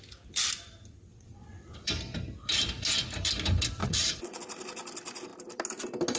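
Metal clicks and knocks from hand tools working the caliper guide bolt of a car's front brake caliper during reassembly, ending in a fast, even run of clicking from about halfway through.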